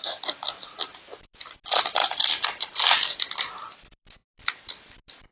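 Foil wrapper of a Pokémon booster pack crinkling and tearing as it is opened by hand: a cluster of crisp rustles and crackles, densest about two to three and a half seconds in, then a few faint crackles.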